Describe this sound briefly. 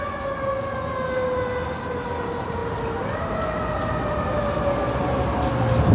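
Fire engine siren wailing.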